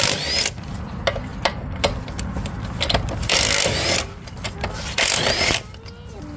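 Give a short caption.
Wheel-change work on a car.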